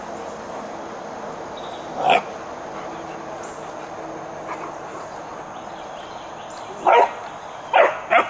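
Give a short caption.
Dogs barking during rough play between a basset hound puppy and a goldendoodle.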